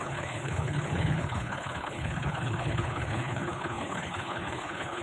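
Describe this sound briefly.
John Deere 5310 tractor's three-cylinder diesel engine running steadily at idle.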